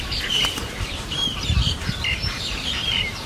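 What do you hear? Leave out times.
Many small birds chirping and calling without a break.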